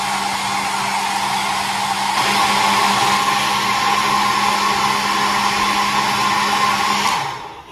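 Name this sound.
hair dryer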